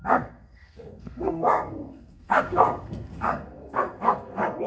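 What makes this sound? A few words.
dog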